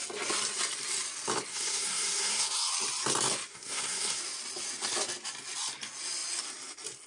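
Clockwork motors of wind-up Pac-Man and ghost toys buzzing as they run, with hard plastic toys clicking and knocking against each other and one louder knock midway. The buzz dies away near the end.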